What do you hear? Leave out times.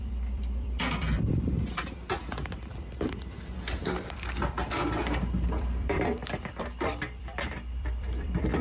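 Handling noise of fitting the plastic cover onto a refrigerator line piercing valve.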